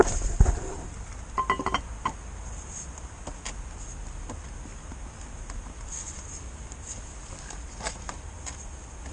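Metal parts clinking while a van's rear axle shaft is worked into a new wheel hub bearing: a few thumps in the first second, then a short run of ringing metallic clinks about two seconds in. After that come scattered light clicks over a steady low hum.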